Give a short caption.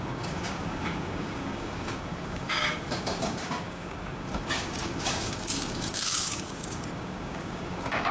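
Restaurant kitchen clatter: scattered clinks and knocks of dishes, spoons and containers being handled over a steady hum of kitchen ventilation.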